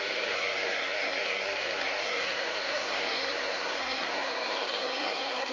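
Small engine of a motorized bicycle running at a steady cruising speed, a constant buzz, with wind rushing over the microphone.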